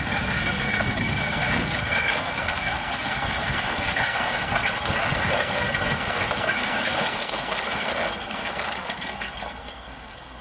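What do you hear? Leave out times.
2-inch scale Allchin live-steam traction engine running steadily, its steam exhaust and moving parts clattering evenly.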